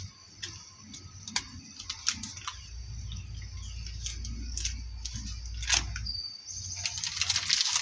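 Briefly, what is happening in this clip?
Crumpled plastic sheet and paper towel crinkling as they are handled.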